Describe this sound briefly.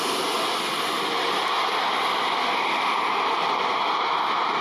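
Jet engine roar from a Boeing 737-800's CFM56 engines as it decelerates down the runway after touchdown.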